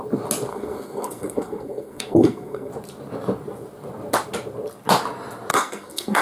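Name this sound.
clicks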